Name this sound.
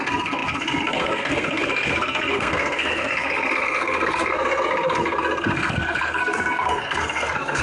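tractor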